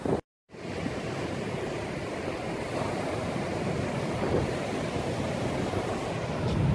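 Heavy storm surf breaking on a rocky shore: a steady rushing wash of water, with gusts of wind buffeting the microphone at the start. The sound cuts out completely for a moment about half a second in, then the surf noise carries on evenly.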